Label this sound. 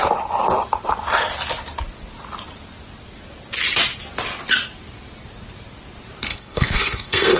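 slime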